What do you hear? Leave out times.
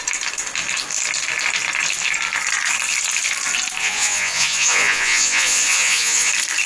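Whole cardamom and a halved bay leaf sizzling and crackling in hot oil in a frying pan as they are tempered.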